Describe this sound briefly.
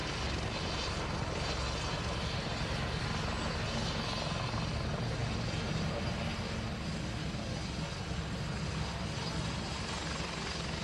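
Westland Lynx AH7 helicopter's main rotor and twin Rolls-Royce Gem turboshaft engines, loud and steady as it manoeuvres low and hovers, with a steady low hum under the rotor noise.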